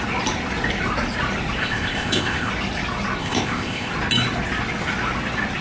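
Four light clicks of cutlery against a plate during a meal, spaced irregularly over a steady low background hiss.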